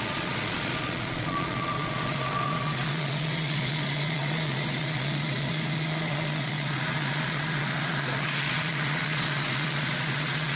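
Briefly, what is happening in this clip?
Steady hum and hiss from the running auxiliary equipment of a powered-up Okuma MX55 VA vertical machining center: electric motor-driven pumps and cooling units.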